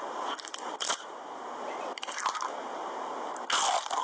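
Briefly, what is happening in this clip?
Foley of mashing in a stone molcajete: gritty scraping and crunching broken by sharp cracks.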